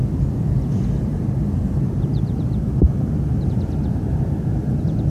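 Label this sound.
pud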